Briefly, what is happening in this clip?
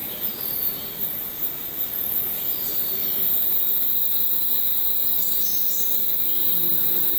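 Rainforest insect chorus: a dense, high-pitched shrilling throughout.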